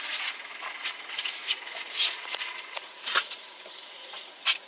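Plastic carrier bag rustling and crinkling in the hands, in irregular bursts with a few sharper crackles and scrapes.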